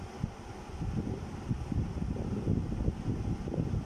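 Cloth being rubbed across a whiteboard to erase it: an uneven, low scrubbing noise.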